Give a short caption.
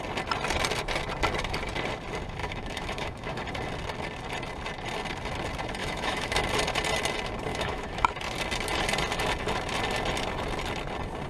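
Heavy rain and wind beating on an RV in a thunderstorm, heard from inside.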